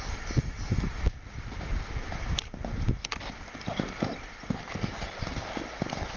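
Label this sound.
horse hooves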